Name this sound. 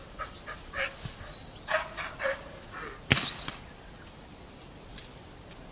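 animal calls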